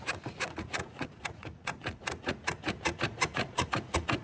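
Rapid, evenly spaced clicking, about seven clicks a second, growing louder toward the end.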